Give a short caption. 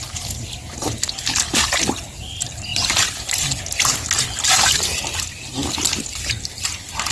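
Hands working in wet mud and shallow water among water hyacinth: squelching and sloshing, with leaves and stems rustling and snapping in irregular bursts.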